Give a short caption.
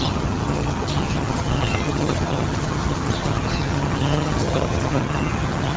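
Birds chirping.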